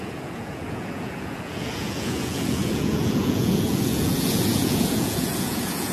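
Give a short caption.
Ocean surf.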